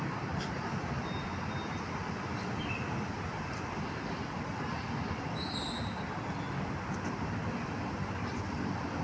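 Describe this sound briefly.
Steady low rumbling outdoor noise with no clear rhythm, and a few faint high chirps.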